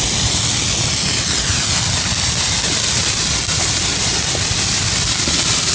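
Hand-held coloured sparklers burning with a steady fizzing hiss and a few faint crackles.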